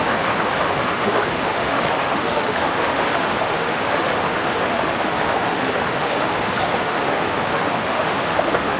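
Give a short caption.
Running water flowing steadily as an even rushing, with faint scattered drips and splashes.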